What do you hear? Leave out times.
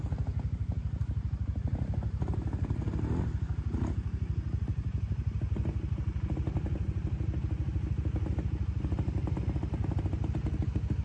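Trials motorcycle engine running at low revs as the bike is ridden slowly over obstacles, with a few short rises in revs.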